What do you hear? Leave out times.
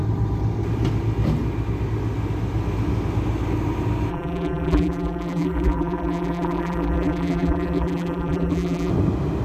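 Diesel engines of a truck-mounted concrete pump and a self-loading concrete mixer running steadily as concrete is fed into the pump.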